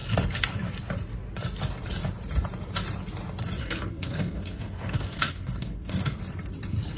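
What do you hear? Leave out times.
Dense crackling and popping from a binchotan charcoal fire in a shichirin grill, many sharp snaps over a steady hiss.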